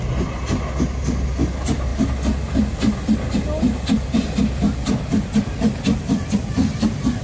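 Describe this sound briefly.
Narrow-gauge steam locomotive 99 331 passing close at low speed with its train.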